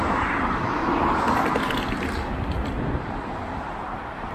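Rushing road noise of a city street, a broad hiss with a low rumble that is stronger for the first three seconds and then eases.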